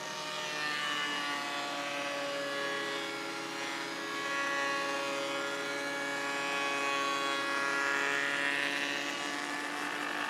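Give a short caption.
Electric surface planer running with a steady whine and hiss while boards are fed across its cutterhead.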